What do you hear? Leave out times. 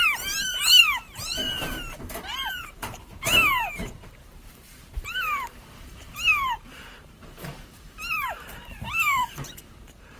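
Young kittens crying.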